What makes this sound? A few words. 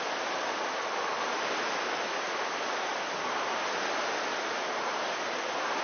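rowing machine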